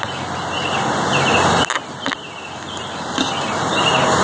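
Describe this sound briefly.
A scatter of about ten short, sharp clicks and knocks at irregular intervals.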